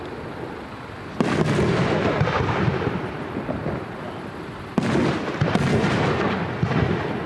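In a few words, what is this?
fireworks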